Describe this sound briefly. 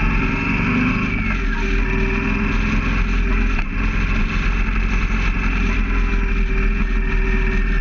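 Motorcycle engine running steadily at highway speed, with heavy wind rumble on the camera microphone.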